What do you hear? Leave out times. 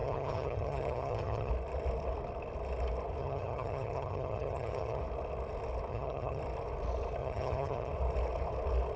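Steady rushing noise of a moving bicycle: wind on a handlebar-mounted camera's microphone and tyres on asphalt.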